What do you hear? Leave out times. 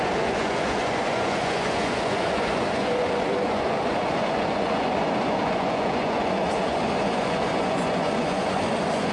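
Freight train of container wagons rolling steadily past, a continuous rumble of wheels on rail.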